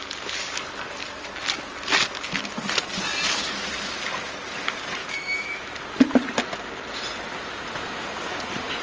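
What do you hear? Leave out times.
Knocks, clicks and rustling from buckets and a sack of dry mortar being handled.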